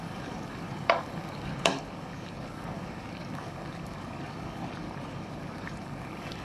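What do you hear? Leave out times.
Squid adobo simmering in its sauce in a pan, a steady bubbling.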